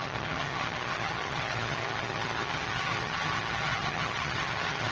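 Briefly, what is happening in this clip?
Steady hiss of an electric fan running.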